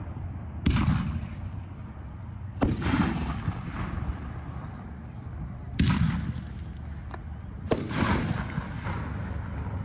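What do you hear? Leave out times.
Jellyfish Monster consumer fireworks cake firing.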